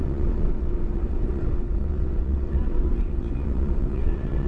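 Car being driven: steady engine and road rumble with a constant drone.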